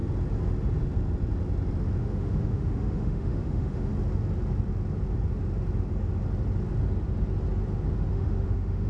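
Steady drone of the 1956 Standard 8's small 803 cc engine with road noise, the car driving along at an even speed without revving up or down.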